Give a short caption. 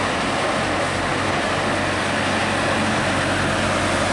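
Motorised street sweeper running close by: a loud, steady machine noise of engine and sweeping brushes, with a low hum underneath.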